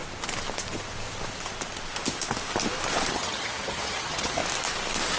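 Footsteps and rustling of leaves and brush as people in rubber boots walk through wet undergrowth, with many short sharp ticks and snaps scattered throughout.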